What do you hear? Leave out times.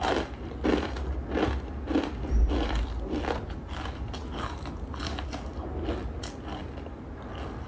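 Crispy fried instant-noodle curls being bitten and chewed close to the microphone: a dense run of sharp crunches and crackles.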